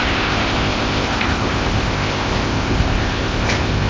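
Wind buffeting the camera microphone: a steady rushing noise with a fluttering low rumble, and two faint ticks.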